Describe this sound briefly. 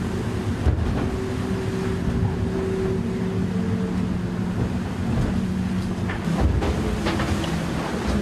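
Onboard noise of the maxi trimaran Edmond de Rothschild at sea.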